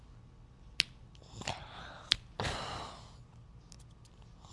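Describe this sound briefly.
Wrapping tape being picked at and peeled off a plastic toy capsule ball: a few sharp clicks of fingernails on tape and plastic, and two short ripping rasps as strips come away.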